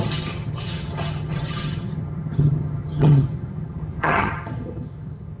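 A few sharp knocks and a click from a hand handling a white-and-green plastic diffuser prototype on a wooden table, after some soft rustling.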